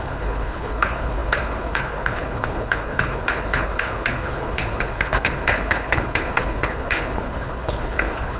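Soldering iron working fresh solder and flux onto the cluster board's old LCD ribbon traces: a run of sharp little clicks and pops, irregular and thickest in the middle at two or three a second, thinning toward the end.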